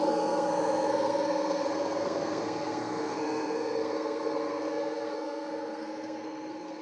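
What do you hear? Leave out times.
Factory-fitted DCC sound in an Accurascale Class 55 Deltic model, playing the Napier Deltic engine note through the model's small speaker, with not much bass. The note grows louder and fades as the train passes.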